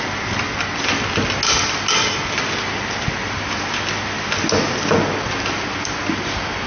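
Light handling sounds of a thin sheet being folded and pressed over the mouth of a glass cylinder as a makeshift stopper: soft crinkles and a few sharp little clicks, the clearest about one and a half and four and a half seconds in, over a low steady hum.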